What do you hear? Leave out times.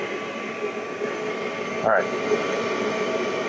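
Wainlux L6 diode laser engraver cutting a test grid in EVA foam: a steady hum and tone from its air assist and exhaust fan.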